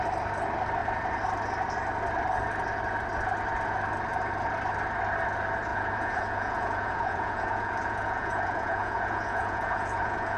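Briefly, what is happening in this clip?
Heavy piling machinery (crane and its power pack) running steadily: a loud continuous engine drone with a steady high hum over it.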